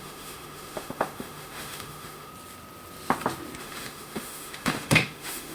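Plastic dough scraper cutting through soft yeast dough and knocking on the stone countertop, with pieces set down: three pairs of short soft taps, the loudest about four and a half seconds in, over a faint steady high-pitched tone.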